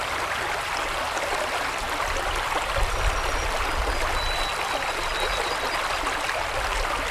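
Shallow river running over a stony bed: a steady rush of flowing water, with a brief low rumble swelling about two and a half seconds in.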